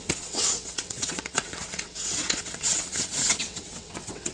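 Paper rustling and crinkling as it is handled, with many short, light clicks and taps.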